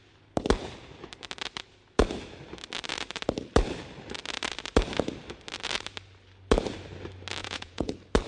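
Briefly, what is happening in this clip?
Black Cat '25 Zombies' 25-shot firework cake firing.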